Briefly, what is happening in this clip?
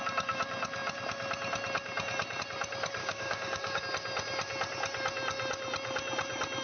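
Quick G1000 Boxer hand tractor's single-cylinder diesel engine running steadily under load while ploughing wet paddy mud.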